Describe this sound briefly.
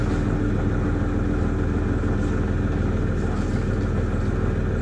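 Sailboat's inboard engine running steadily, with a few brief faint clicks over it.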